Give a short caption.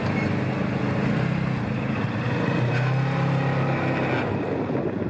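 Quad bike (ATV) engine running steadily while riding.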